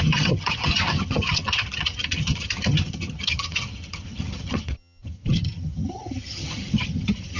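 Racing pigeons cooing softly in a nest box, with many light clicks and scratches as the birds move about on the cardboard floor and feed bowl. A brief dropout a little past halfway is followed by a loud thump.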